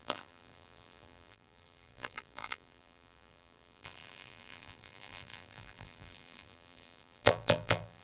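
Kitchen utensils clicking and scraping against a white ceramic bowl as sticky glazed daechang pieces are spooned in and arranged, then three quick, loud knocks close together about seven and a half seconds in.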